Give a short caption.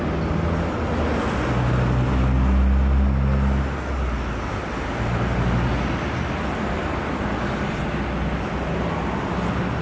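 Steady outdoor background of running motor-vehicle engines and traffic.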